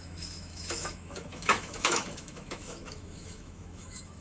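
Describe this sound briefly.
Wooden handloom clacking as the weft is woven: scattered wooden knocks from the shuttle and the beater.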